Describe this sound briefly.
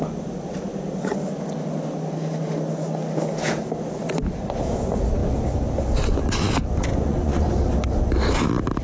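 Wind buffeting the microphone as a low rumble.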